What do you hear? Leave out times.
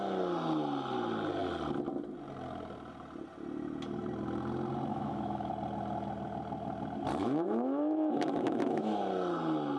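Toyota GR Supra (A90) exhaust, fitted with an AWE Resonated Touring Edition system and an aftermarket downpipe.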